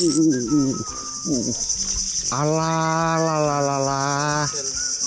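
Steady high-pitched drone of insects from the mangrove forest. A loud held pitched tone lasting about two seconds comes in about two and a half seconds in, with short voice-like sounds before it.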